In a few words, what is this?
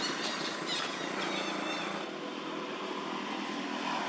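engine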